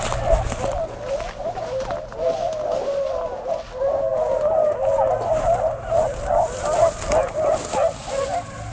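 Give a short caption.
A pack of beagles baying together on a rabbit's trail: many overlapping, wavering voices in a continuous chorus. Dry grass rustles and crackles against the microphone as the hunter wades through it.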